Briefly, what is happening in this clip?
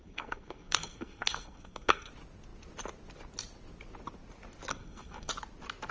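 Close-miked chewing of a mouthful of wet clay paste mixed with sandy clay, with many sharp crunchy clicks and wet mouth sounds.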